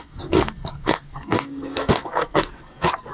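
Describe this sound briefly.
Crunching and chewing of a mouthful of crushed ice mixed with matcha powder, heard close up through a clip-on microphone.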